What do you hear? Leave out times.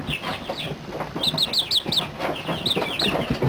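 A brood of 30-day-old chicks peeping and chirping in short high calls, some in quick runs.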